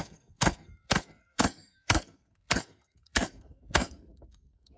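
Shotgun firing eight rapid shots, about two a second, each a sharp crack, with a faint ringing after some of them.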